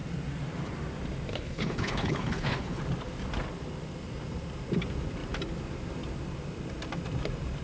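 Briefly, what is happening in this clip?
Steady low engine and road rumble heard from inside a moving car.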